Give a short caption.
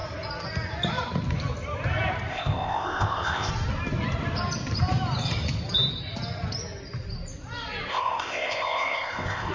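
Basketball game in a gymnasium: a basketball bouncing on the hardwood court as players dribble, with indistinct calls and chatter from players and spectators echoing in the hall.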